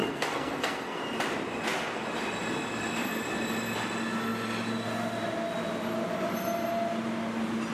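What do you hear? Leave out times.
R160 subway train pulling into the station, its wheels clacking over rail joints in a rapid run of clicks while a faint squeal and whine rise as it brakes.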